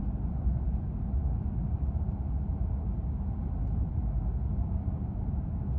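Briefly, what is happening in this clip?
E5-series Shinkansen running at speed, heard inside the passenger car: a steady low rumble.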